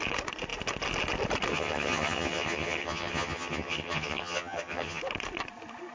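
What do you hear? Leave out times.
Dense underwater crackling and knocking, from the camera rig and jig moving through the water.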